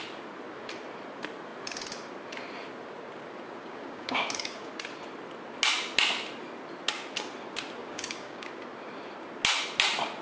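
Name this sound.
ratchet wrench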